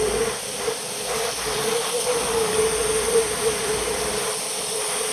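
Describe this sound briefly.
Bicycle riding on a rain-wet road: a steady hiss of tyres on wet asphalt with wind rumble on the bike-mounted microphone, and a wavering hum through it.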